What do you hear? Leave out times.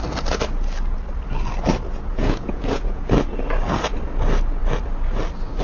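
Close, crisp crunching of frozen matcha ice being bitten and chewed, in many quick irregular crunches, with fingers scraping and breaking pieces off the icy block, over a low steady hum.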